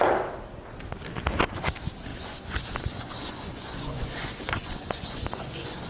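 Blackboard duster wiped back and forth across a chalkboard: a dry rubbing hiss that builds about two seconds in and fades near the end, with scattered light knocks.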